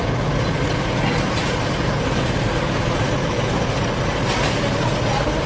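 Steady low rumble of street ambience, with no single distinct event standing out.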